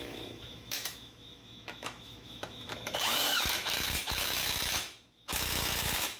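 Impact wrench running down and tightening a castle nut on a front wheel hub, in two loud bursts starting about two and a half seconds in, the second one shorter.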